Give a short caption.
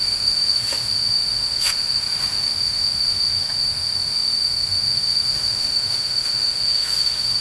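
Insects trilling in one steady, unbroken high tone.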